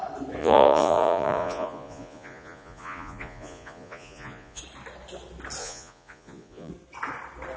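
A table tennis rally: the plastic ball is hit back and forth, making a string of sharp clicks off the bats and the table. A person's voice is heard briefly about a second in, before the rally.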